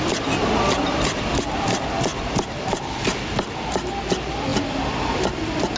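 Kitchen knife slicing through soondae (Korean blood sausage) and knocking on a wooden cutting board with each cut, about three even chops a second. The chops pause briefly past the middle, and a couple more cuts follow, over a steady background hum.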